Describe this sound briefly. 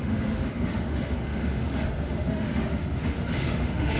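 Diesel-electric locomotives passing slowly at close range, with the engine running at a steady pitch.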